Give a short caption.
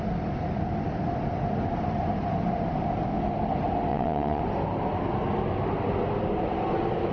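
MTR C-Train metro train pulling out of the station and accelerating past into the tunnel.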